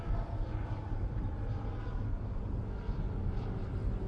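Dewoitine D.26 RC scale model airplane's motor and propeller droning steadily as it flies overhead, faint against a low rumble.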